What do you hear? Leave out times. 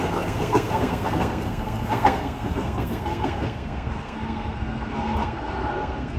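CPTM series 8500 electric multiple unit pulling out of the station.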